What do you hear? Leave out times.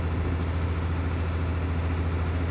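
Recovery crane's heavy engine running steadily, a deep unbroken drone, as it hauls an overturned truck upright.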